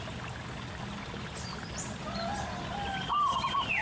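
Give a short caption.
Wild doves cooing (zebra doves and spotted doves) among other birds' chirps and fast trills.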